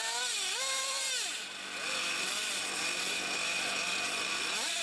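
Small glow-fuel engine of a nitro RC truck being revved up and back down, then running steadily at idle with a high-pitched whine, revved again briefly near the end.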